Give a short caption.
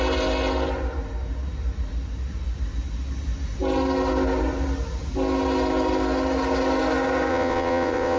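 Locomotive air horn on an approaching CSX freight train sounding the grade-crossing signal.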